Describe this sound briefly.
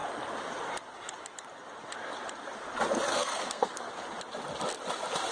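River water rushing steadily over rocks.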